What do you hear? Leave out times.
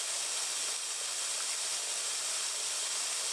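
Small waterfall pouring into a pool, splashing steadily.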